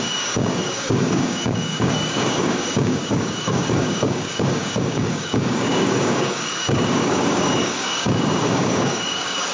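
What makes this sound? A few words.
jet engine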